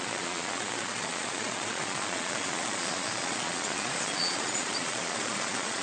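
Steady rush of a shallow creek flowing over rocks, with a few faint high chirps about halfway through.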